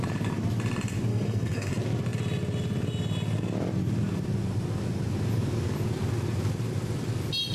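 Many motorcycle engines running in slow, crowded traffic, with horns honking now and then and a short, high-pitched horn toot about seven and a half seconds in.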